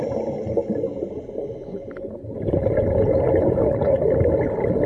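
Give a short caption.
A diver breathing underwater through a cheap hookah-rig regulator.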